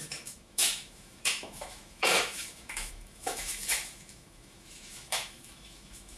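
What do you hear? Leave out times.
Flower stems and foliage being handled and pushed into a floral arrangement.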